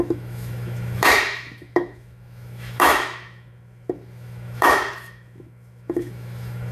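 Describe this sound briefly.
A hammer striking a wooden block set on a pump impeller, driving the impeller down onto its keyed shaft.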